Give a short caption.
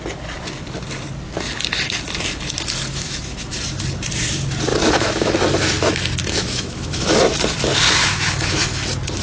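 Paper towel tearing and a thin plastic sheet crinkling as they are handled on a desk: a run of irregular rustles and swishes.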